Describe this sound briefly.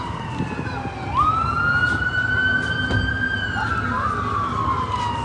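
Fire department emergency vehicle siren sounding a slow wail.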